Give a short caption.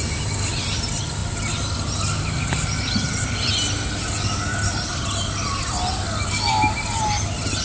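Many birds chirping and calling, including a short rapid trill, over a steady high hiss and a low hum.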